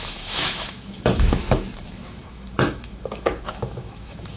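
Bubble wrap crinkling as a hard plastic lens-adapter case is pulled from it, then several sharp clicks and knocks as the case is handled and its lid opened.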